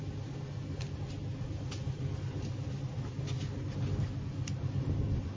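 Boat engine idling with a steady low rumble, with a few short, sharp clicks and taps from the wire lobster trap being handled.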